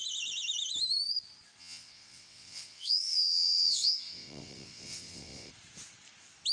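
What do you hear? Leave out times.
A pigeon keeper whistles loudly at a flock of gola pigeons in flight, about seven shrill whistles with gaps between them.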